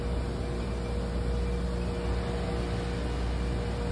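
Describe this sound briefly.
Steady mechanical hum of shop machinery: a low drone under an even noise, with one constant pitched note held throughout.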